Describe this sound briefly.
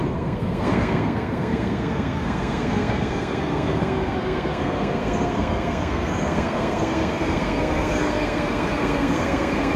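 Moscow Metro train pulling into the platform and braking, a loud running whine whose pitch falls steadily as it slows, with a steady high squeal over it.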